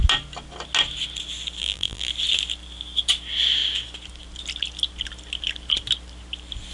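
Plastic water bottle handled with scattered clicks and taps, and water poured briefly from it into a plastic measuring cup about three and a half seconds in.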